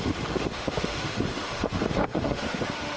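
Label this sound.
wind noise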